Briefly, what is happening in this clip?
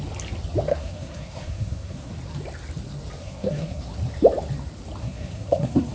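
Water in a koi pond: scattered small drips and plops, irregular and not rhythmic.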